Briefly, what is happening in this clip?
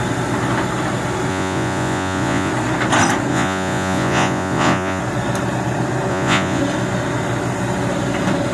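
Sumitomo crawler excavator's diesel engine running steadily under load. About ten sharp knocks come through it at uneven intervals.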